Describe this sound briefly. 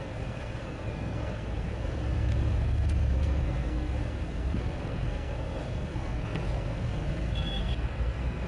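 Small plastic toy-house parts being handled and fitted together, giving a few sharp light clicks, over a steady low background hum.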